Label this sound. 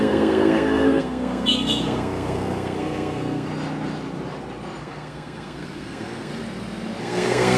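motor vehicle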